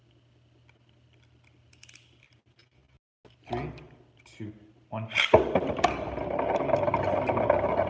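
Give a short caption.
Beyblade Burst tops spinning and clashing in a clear plastic stadium.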